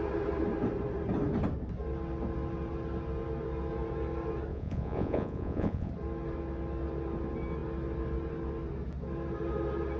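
Narrow-font Nathan K5LA five-chime air horn on an EMD F59PH locomotive, heard from inside a passenger coach. It sounds four long blasts with short breaks between them. Steady rolling rumble and a few wheel clicks over rail joints run underneath.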